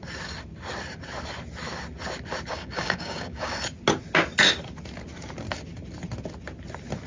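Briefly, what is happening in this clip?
Scattered handling sounds at a workbench: short scrapes, taps and clicks of tools and wood being moved and set down.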